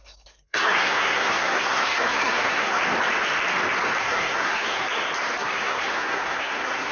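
Audience applauding in a hall. The applause cuts in abruptly under a second in, holds steady and eases off slightly toward the end.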